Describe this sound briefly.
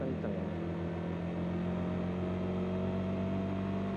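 Suzuki GSX-S150 single-cylinder engine heard from the saddle while riding.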